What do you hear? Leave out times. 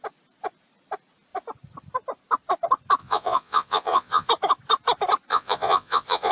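Partridge calling: a long run of short, rapid chuck notes.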